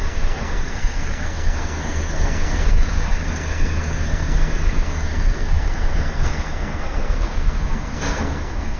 Gravação feita as 11h, com um Tascam iM2 e iphone. Recorded using a Tascam Im2 and iphone.
Campinas - SP, Brazil, 17 June 2015